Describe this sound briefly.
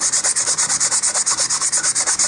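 150-grit sandpaper rubbed by hand around a paper motor-mount tube in rapid, even back-and-forth strokes, scuffing off the glossy surface so epoxy will grip.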